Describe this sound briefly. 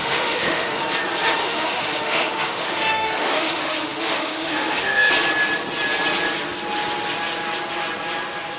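Aircraft flying low overhead.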